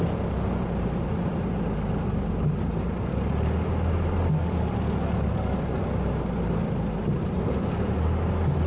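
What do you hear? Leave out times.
John Deere 5310 tractor's diesel engine running steadily under load, driving a mounted rice combine harvester, with the harvester's machinery going and a few brief sharp knocks scattered throughout.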